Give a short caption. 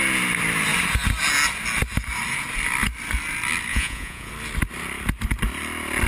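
Dirt bike engine revving up and dropping back again and again as it is ridden hard around a motocross track, with constant wind buffeting and jolts on the microphone.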